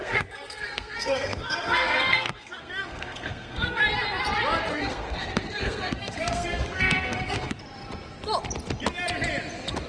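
Basketballs bouncing on a hardwood court, mixed with indistinct players' voices and calls in a large arena.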